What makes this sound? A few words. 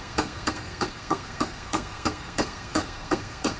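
hammer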